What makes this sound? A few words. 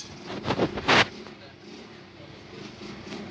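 engine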